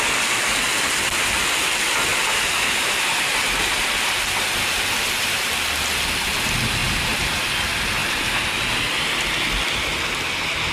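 Heavy downpour: a steady hiss of rain pelting asphalt, puddles and grass.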